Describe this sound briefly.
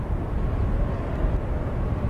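Wind buffeting the microphone in the open air: a steady, uneven low rumble, with a faint steady hum above it.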